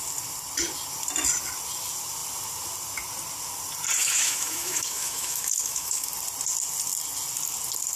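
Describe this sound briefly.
Egg-dipped bread frying in shallow oil in a pan, sizzling softly, with scattered clicks of a metal fork against the pan as the bread is turned.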